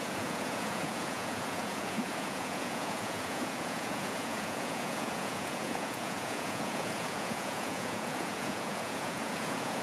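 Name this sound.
river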